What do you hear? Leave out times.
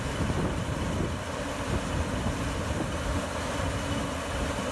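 Kartar Crop Cruiser combine harvester running while harvesting standing maize: the steady drone of its diesel engine and threshing machinery.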